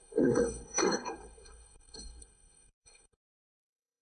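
Screws and metal fittings on a saw-blade grinder's blade carrier handled by hand, giving a few light metal clicks and clinks: a short scrape, a sharp click about a second in, then a faint tick.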